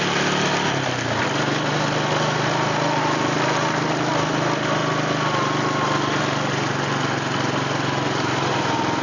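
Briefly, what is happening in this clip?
Small engine of an off-road vehicle running steadily as it is ridden along a grassy track.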